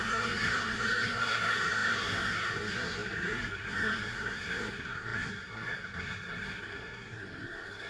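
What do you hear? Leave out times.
Snowmobile engine running under throttle as it climbs a snowy slope, its pitch rising and falling with the throttle.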